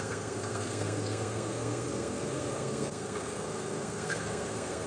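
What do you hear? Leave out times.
Steady workshop machinery noise with a hum, with scattered metal clinks and knocks as steel motorcycle muffler parts are handled and pushed together by hand. The background changes abruptly a few times.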